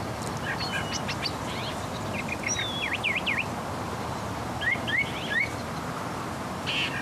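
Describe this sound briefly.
Wild songbirds chirping.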